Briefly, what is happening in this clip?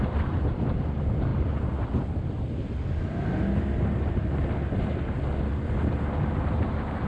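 Small boat's outboard motor running under way, with rushing wind and water noise.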